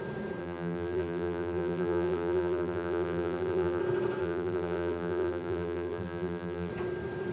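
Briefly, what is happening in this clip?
1974 Whirlpool portable dryer running with its top off, drum turning on its belt.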